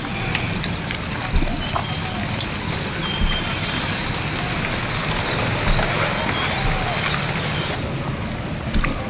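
Fingers mixing rice and fish curry on a brass plate, making scattered small clicks, over a steady rural background with birds calling again and again.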